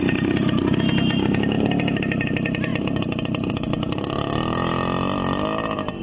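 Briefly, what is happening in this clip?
Yamaha RX motorcycle's two-stroke single-cylinder engine running while the bike is ridden, its pitch rising and falling with the throttle and gear changes.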